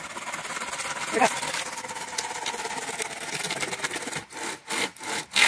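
Homemade two-man wooden-framed buck saw cutting across a log, pulled back and forth by two people: a steady rasping of the blade through the wood, then four separate, louder strokes in the last second and a half.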